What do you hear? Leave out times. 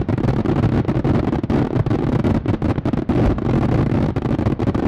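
Fireworks display: a dense, rapid barrage of aerial shell bursts, bangs following one on another almost without pause.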